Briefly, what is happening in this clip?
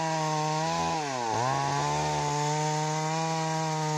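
Stihl MS 382 two-stroke chainsaw at full throttle, cutting into the trunk of a large tree.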